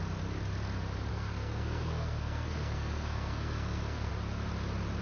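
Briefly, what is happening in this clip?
An off-road vehicle's engine running steadily under way, a continuous low drone with a hiss over it.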